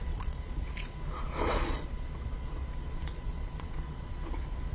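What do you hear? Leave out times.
Close-up eating sounds of braised fish pieces: wet chewing and small mouth clicks and smacks.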